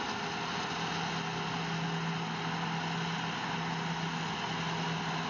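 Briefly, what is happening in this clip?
Claas Lexion 750 combine harvester running under load while cutting winter barley: a steady engine and threshing drone with a constant low hum.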